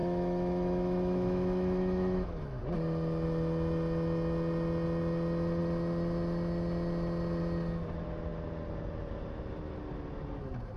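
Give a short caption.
Honda CBR motorcycle engine under way, its pitch climbing slowly as it pulls through the revs.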